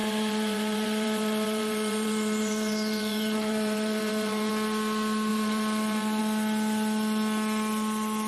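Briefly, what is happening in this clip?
CNC milling machine's spindle running steadily while a diamond milling cutter grinds glass under coolant spray: a steady hum with several higher steady tones over a hiss of spray and cutting.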